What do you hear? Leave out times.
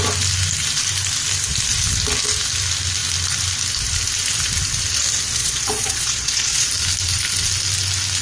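Noodle cutlets sizzling steadily as they shallow-fry in hot oil in a nonstick frying pan over a medium flame, with a few light taps and scrapes of a wooden spatula turning them over.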